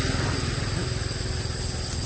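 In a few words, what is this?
insects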